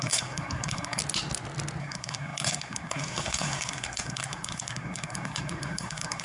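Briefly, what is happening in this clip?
Wood fire crackling in a small camping wood stove: irregular sharp pops, about a dozen scattered through, over a faint steady low hum.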